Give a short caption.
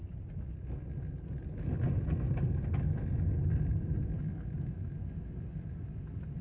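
Vehicle driving on a dirt road, heard from inside: a steady low rumble of engine and tyres on the sandy surface.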